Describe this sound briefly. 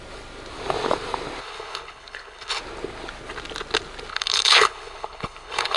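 Crinkling and rustling of a caving oversuit's fabric as it is fastened at the neck and chest.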